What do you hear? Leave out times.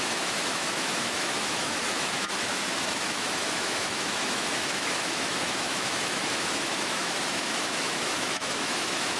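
A waterfall: water rushing steadily over a broad, tiered cascade, a loud and unbroken noise throughout.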